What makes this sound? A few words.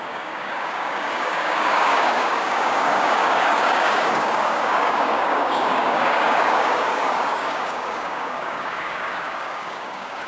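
lorry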